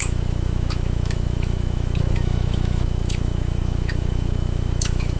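Close-up chewing and wet mouth sounds of someone eating salad, with scattered short sharp clicks from the fork working in the salad container, over a steady low hum.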